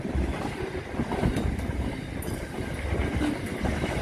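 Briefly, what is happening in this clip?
Container freight train passing close by: the wagons rumble and clack steadily over the rails.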